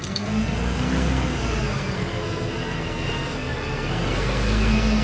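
A single-decker bus's engine running low as the bus pulls away, with a high whine that rises and falls above it; the engine grows louder near the end.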